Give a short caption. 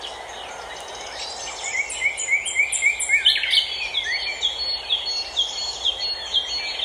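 Many small birds chirping and twittering in a dense, continuous chorus of short high calls, over a faint steady background hiss.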